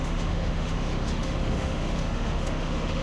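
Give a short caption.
Steady low rumble of motor traffic, with a few faint ticks over it.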